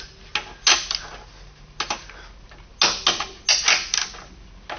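Sharp metallic clicks from a socket wrench on the cylinder head bolts of a Tillotson 212 engine as the bolts are tightened to torque spec, some clicks coming in pairs.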